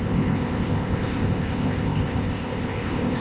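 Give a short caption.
Steady drone of city traffic.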